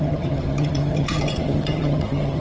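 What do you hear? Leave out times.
Hand screwdriver driving screws into a metal chassis panel to fasten a power transformer.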